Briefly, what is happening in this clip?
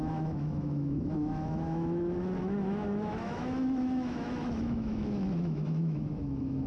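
National Hotrod race car's engine heard from onboard at racing speed, its pitch climbing and falling again several times as the driver accelerates and lifts, over a steady rush of road and wind noise.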